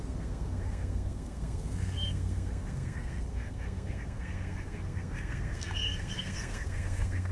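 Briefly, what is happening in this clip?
A flock of wild ducks calling on a lake.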